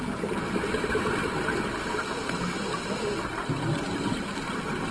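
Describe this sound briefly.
Underwater sound of a scuba diver breathing through a regulator.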